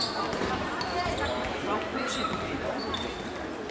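Indoor football played on a sports-hall floor: a ball being kicked and bouncing, a few short high squeaks, and players' voices ringing around the hall.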